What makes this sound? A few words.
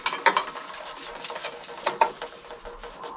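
fuel primer pump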